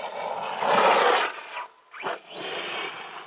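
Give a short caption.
Losi DBXL-E 2.0 electric 1/5-scale RC buggy driving on loose dirt.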